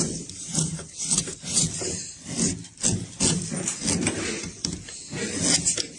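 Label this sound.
wood scraping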